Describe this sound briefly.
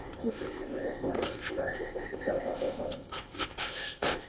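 Chickens clucking while scissors cut and scrape through the tape seal of a styrofoam box, with a few sharp scrapes and rubs of the polystyrene.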